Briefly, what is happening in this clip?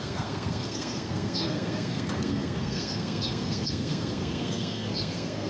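Outdoor ambience: small birds chirping with short, scattered high chirps over a steady low background noise.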